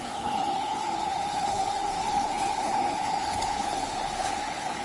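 Steady roar of a handheld gas torch searing chicken skewers on a griddle, holding an even pitch throughout.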